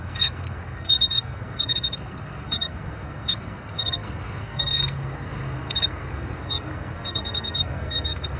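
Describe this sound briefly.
Handheld metal-detecting pinpointer beeping over a buried target, a string of short high chirps, some quick and some held longer.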